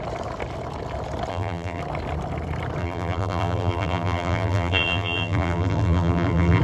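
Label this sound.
vehicle engine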